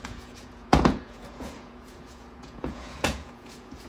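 Handling knocks as a phone is moved and repositioned: one sharp knock about a second in, then two smaller knocks about three seconds in.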